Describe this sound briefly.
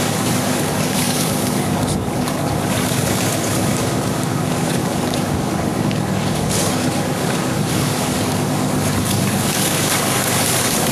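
Sport-fishing boat's inboard engines running steadily at low speed, with water washing and churning along the hull and wind buffeting the microphone.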